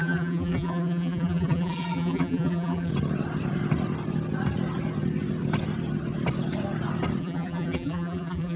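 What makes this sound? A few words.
engine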